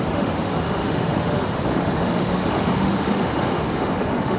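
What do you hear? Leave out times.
Motorcycle engine running steadily at road speed, mixed with the steady rush of wind and tyre noise on a bike-mounted microphone.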